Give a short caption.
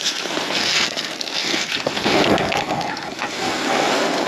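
Birch bark and match-light charcoal briquettes burning and crackling in a charcoal chimney starter as they catch.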